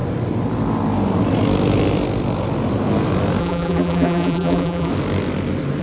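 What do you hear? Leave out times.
A pack of racing karts with single-cylinder four-stroke clone engines running at race speed on a dirt oval.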